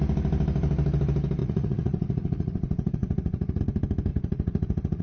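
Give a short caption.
Motorcycle engine idling through a homemade muffler made of 3-inch PVC pipe on a racing slip-on exhaust: a steady, low, pulsing exhaust note.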